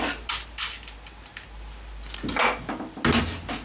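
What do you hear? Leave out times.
Small hammer tapping tacks into the thin bentwood rims of round wooden boxes, in quick clusters of sharp taps with short pauses, along with wooden hoops knocking and rubbing on a metal workbench.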